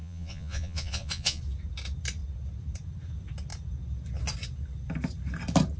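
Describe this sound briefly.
Irregular small, sharp clicks and snips of small tools and parts being handled at a workbench, about ten in all.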